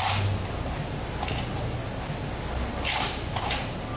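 Short metallic clicks and rattles from an adjustable grow-light lamp holder's sheet-metal bracket being handled and turned over, about four in all, the loudest about three seconds in, over a low steady hum.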